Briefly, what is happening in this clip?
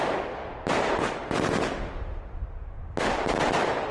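Albert 'Purple Haze' 100-shot, 20 mm firework battery firing in rapid succession.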